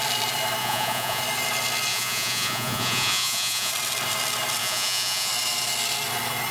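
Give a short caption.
Bandsaw ripping a mahogany board fed flat across its table: a steady machine noise with a thin high whine, the cutting sound swelling and easing as the board is pushed through.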